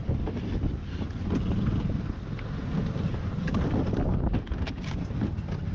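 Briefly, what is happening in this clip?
Golf cart driving over rough, leaf-covered ground: a loud, steady rumble of the running cart with scattered knocks and rattles as it bumps along.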